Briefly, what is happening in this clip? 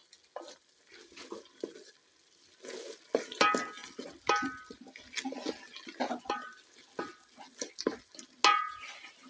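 A wooden spoon stirring and scraping food in an aluminium cooking pot.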